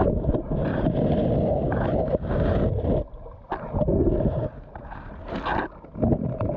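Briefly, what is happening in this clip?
Muffled underwater rumbling and sloshing picked up by a submerged camera as a hand moves through the water and over a seagrass bed. It surges and fades irregularly.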